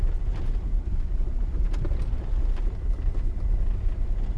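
Ford F-150 pickup rolling slowly over gravel, heard from inside the cab: a steady low rumble of engine and tyres, with a few faint clicks.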